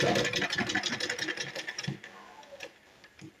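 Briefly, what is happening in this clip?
Black domestic sewing machine running a seam.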